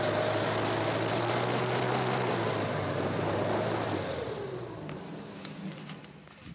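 Airboat engine and propeller running loud and steady, then easing off and winding down from about halfway through.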